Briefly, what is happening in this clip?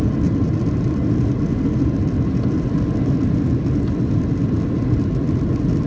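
Boeing 737-800 cabin noise through the takeoff roll and liftoff: the CFM56-7B turbofan engines running at takeoff thrust, a steady loud rumble with a faint high whine from the fans, heard from a seat over the wing.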